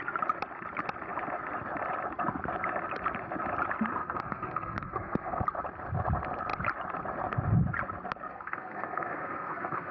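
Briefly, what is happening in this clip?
Underwater water noise heard through a camera's waterproof housing: a steady muffled rushing, with scattered sharp clicks and a few brief low thumps.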